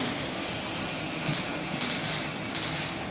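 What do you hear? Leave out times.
Workshop din with repeated sharp metal clanks and knocks as sheet-steel panels are handled.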